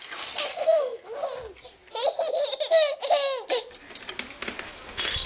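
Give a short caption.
An 11-month-old baby girl in a fit of laughter.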